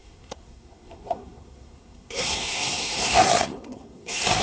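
Cordless power driver running in two short bursts, about a second or so each, driving a bolt to fasten a sensor paddle. The motor pitch is steady through each burst.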